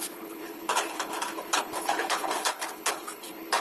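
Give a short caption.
Sheet-metal parts and hand tools handled against a large tin can and a steel work table: irregular knocks, clinks and scrapes, with several longer scrapes spread through, over a steady low hum.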